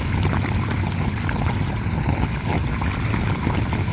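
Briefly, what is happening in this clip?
Floodwater swirling down a street storm drain, a steady continuous rush of draining water; the drain has just been cleared of clogging debris and the flooded street is emptying through it.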